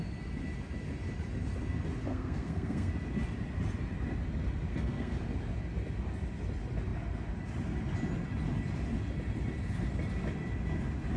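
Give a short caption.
Railway train rolling past, its steel wheels squealing against the rails in thin, high tones over a steady rumble.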